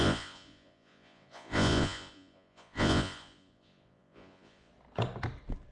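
Crashed 6S FPV quad's motors and propellers spinning up in three short bursts, each lasting under a second, then a few sharp knocks near the end.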